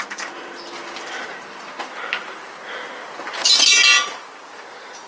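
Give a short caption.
Footsteps and scattered clicks and knocks on a debris-strewn floor.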